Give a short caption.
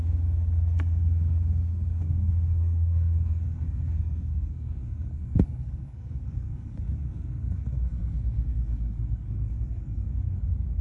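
Engine of a ride-on road line-striping machine running steadily.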